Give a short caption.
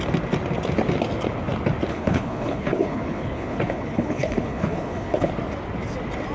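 Soft tennis rally: a rubber soft-tennis ball struck back and forth by rackets.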